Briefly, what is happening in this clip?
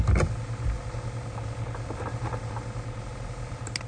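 Steady low electrical hum with a few faint clicks.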